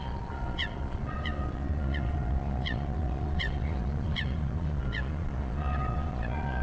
København, Denmark - Lake ambiance and distant bells
Sounds of the birds swimming : Eurasian Coot, Common Moorhen, Greater White-fronted Goose. At the backyard, the bells ringing 6PM. Pleasant distant sound with the lake ambiance.